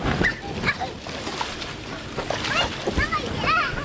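Water spraying and splashing on an inflatable water slide, a steady wash with a few knocks. Short high-pitched yelps come in near the end.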